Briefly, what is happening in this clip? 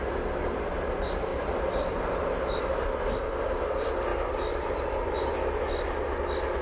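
Two-section 2M62U diesel locomotive's two-stroke V12 diesel engines working under power as it hauls a freight train, a steady deep drone with no change in pitch.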